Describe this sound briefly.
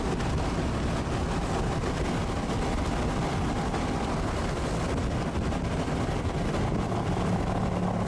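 Road, engine and wind noise heard inside a car moving at speed.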